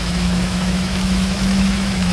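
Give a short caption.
Apple slices sizzling steadily on a hot Blackstone flat-top griddle, with a steady low hum underneath.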